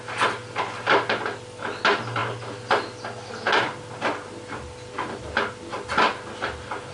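A dozen or so irregular light knocks and clinks as objects are moved and set down on a metal wire dish rack.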